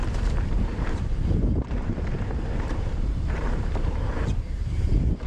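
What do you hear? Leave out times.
Wind rushing over an action camera's microphone as a mountain bike rolls down the trail, with a few brief knocks from the bike over bumps.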